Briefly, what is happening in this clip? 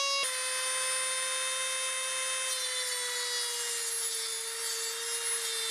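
Dremel rotary tool with a cutoff wheel running with a steady high whine.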